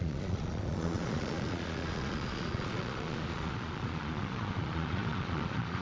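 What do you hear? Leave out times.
C-17 Globemaster III's four turbofan engines: a loud, steady roar as it lands and rolls out on a dirt strip.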